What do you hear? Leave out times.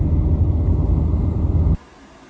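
Steady low rumble of a moving road vehicle heard from inside its cabin.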